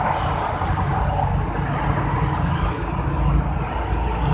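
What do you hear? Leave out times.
Motor vehicle noise on a street: a steady low rumble.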